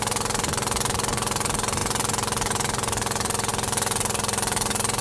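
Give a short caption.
Long-tail boat's engine running steadily at cruising speed, with a rush of water spray and wind.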